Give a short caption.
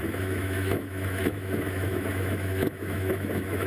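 Racing powerboat's outboard engine running at high speed, a steady low drone, under the rush of spray and water, with frequent sharp knocks as the hull slams over the waves.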